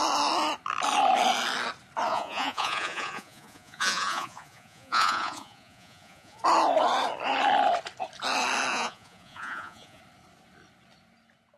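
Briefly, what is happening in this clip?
Little egret giving a series of harsh, croaking calls, about ten short rasping notes spaced irregularly, with the last one fainter.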